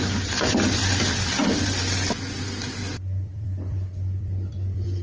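Mushrooms sizzling in hot oil in a non-stick pan while a wooden spatula stirs and scrapes them, with a few sharp scrapes. The frying cuts off abruptly about two and a half seconds in, leaving a faint low hum.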